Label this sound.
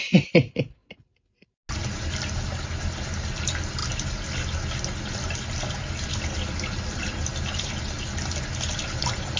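faucet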